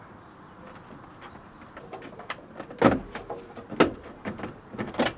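A hand spanner clicking and scraping on a bolt at a car's front slam panel, with three louder metallic rasps about a second apart in the second half. Small birds chirp faintly in the first half.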